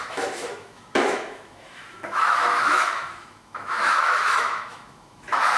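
Plastering trowel scraping iridescent metallic Venetian plaster across a wall in a run of fast sweeping strokes. Each stroke lasts about a second, with short gaps between them.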